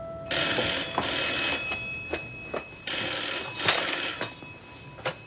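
Telephone bell ringing twice, each ring about a second and a half long, followed by a few clicks near the end.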